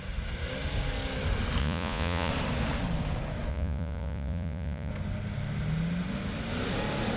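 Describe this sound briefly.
4x4 engine revving hard in two rising surges, over a loud hiss and rumble of tyres working on loose ground, as the vehicle struggles to climb a slippery slope.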